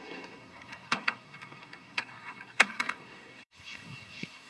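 Scattered sharp clicks and knocks, about half a dozen, with a faint low hum under the middle part.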